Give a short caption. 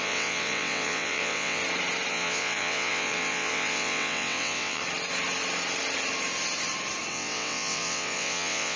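Kubota MU5501 tractor's four-cylinder diesel engine running steadily under load while pulling a heavily loaded sugarcane trailer.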